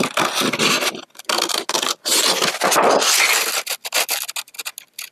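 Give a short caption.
Small scissors cutting around a circle in white cardstock: a run of irregular crisp snips with the sheet rustling, broken by a couple of short pauses.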